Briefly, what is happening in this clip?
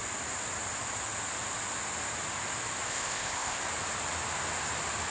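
Steady, high-pitched insect chorus, an unbroken drone of singing insects, over a faint low rumble.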